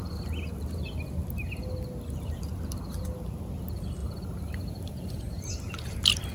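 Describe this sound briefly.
Wet aquatic weeds handled and squeezed in the hand: faint crackling, dripping and squishing.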